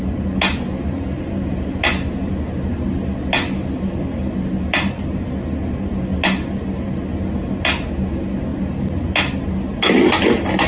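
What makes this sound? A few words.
metronome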